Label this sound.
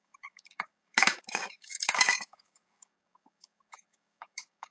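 handling noise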